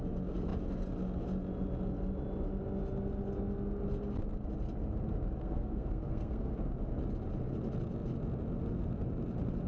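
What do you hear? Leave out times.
Group N Subaru WRX STI rally car's turbocharged flat-four engine heard from inside the cabin at speed on a gravel stage, its pitch climbing and dropping again and again with throttle and gear changes. Tyre and gravel noise from the car's floor runs underneath, with scattered sharp clicks from stones.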